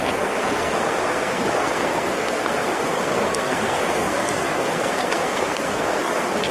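Steady hiss of light rain falling through the forest, with scattered faint ticks of drops.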